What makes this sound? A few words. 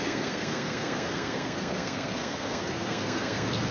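rain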